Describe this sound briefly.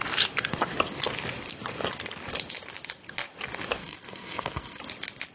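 Cooked mala crayfish being cracked and peeled by hand, with chewing: irregular sharp cracks and clicks of shell.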